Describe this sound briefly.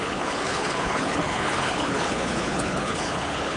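Steady rumble of city motor traffic and engines.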